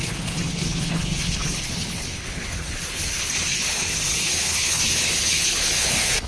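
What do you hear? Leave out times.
Low, steady rumble of a vehicle running, with the hiss of heavy rain and water on a waterlogged road.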